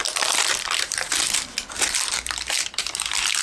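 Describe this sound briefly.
Baking paper crinkling and rustling as it is pressed into a tart shell.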